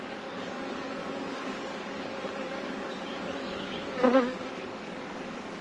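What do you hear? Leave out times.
Honeybees buzzing steadily around an opened hive, a dense colony hum.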